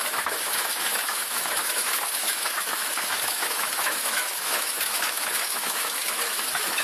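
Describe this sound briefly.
Hail with heavy rain falling: a steady, dense patter of many small hailstone hits.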